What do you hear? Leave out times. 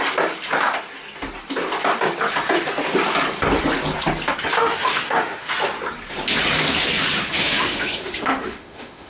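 Water splashing and running in a bathtub while hard plastic Henry vacuum cleaner parts are washed by hand, with irregular knocks and scrapes of plastic against the tub.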